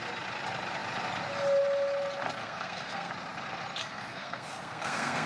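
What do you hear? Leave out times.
An old converted school bus, restarted after stalling, runs its engine and pulls away over a gravel dirt road.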